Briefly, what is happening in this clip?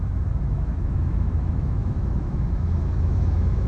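Approaching freight train's low rumble building steadily louder, heard from between the rails.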